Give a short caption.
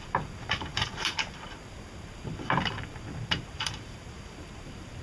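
Irregular light clicks and metal taps as a bent stainless steel strap clamp is fitted and bolted around a pole arm.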